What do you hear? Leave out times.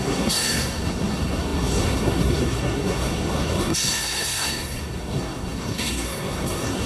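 Loaded coal hopper cars of a freight train rolling past with a steady rumble of wheels on rail. High-pitched wheel squeal comes and goes several times.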